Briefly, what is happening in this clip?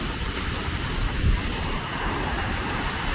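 Waterfall pouring over a rock face into a plunge pool: a steady rushing hiss.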